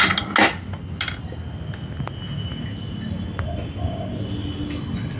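Three sharp knocks from handling parts during engine assembly, two close together just after the start and a third about a second in. After that, only faint background with a few small ticks.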